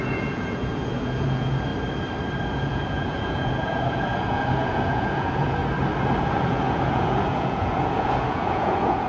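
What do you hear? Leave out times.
Light rail train in an underground station.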